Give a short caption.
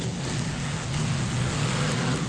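String trimmer running steadily while its spinning line cuts grass along a concrete driveway.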